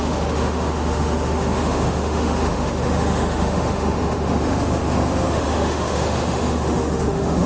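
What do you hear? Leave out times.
Heavy construction machine's engine running steadily at close range, a continuous low hum.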